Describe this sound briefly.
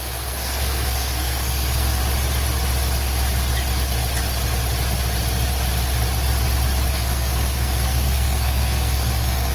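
The 2020 Ford F250's 7.3-litre gas V8 idling steadily just after being started, on its first run after an oil change with fresh oil and a new filter.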